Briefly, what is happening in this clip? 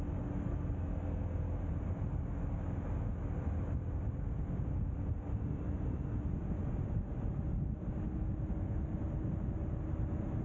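Steady wind rush on the microphone and road noise of travel along a highway.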